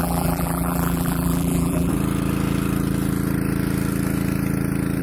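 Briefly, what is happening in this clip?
An engine running steadily at an unchanging speed: a low, even hum.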